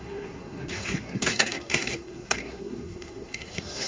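Railway Permit to Travel ticket machine printing and issuing a permit after a 10p coin is inserted: a quick run of clicks and rattles starting about a second in and lasting over a second, over a faint steady hum.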